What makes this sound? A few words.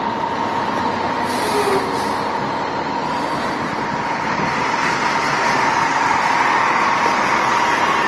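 fire engine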